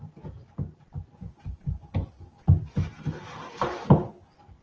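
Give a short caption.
Hands pressing pie dough flat on a floured countertop.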